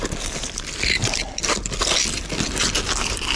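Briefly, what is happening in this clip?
Irregular scraping, crunching and rustling as a magnet-fishing magnet and its rope, with a crusty rusted lump stuck to the magnet, are hauled up and dragged over a concrete bridge wall. Several sharper scrapes stand out.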